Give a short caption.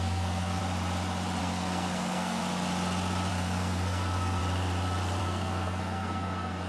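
John Deere tractor's diesel engine running at a steady speed as it drives a feed mixer wagon along the feed alley.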